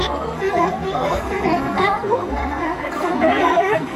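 A colony of California sea lions barking all at once, many loud overlapping calls rising and falling in pitch with no pause: a racket.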